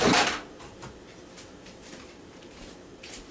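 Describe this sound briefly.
Microwave oven running with its hum and sharp crackles from the lightbulb arcing inside.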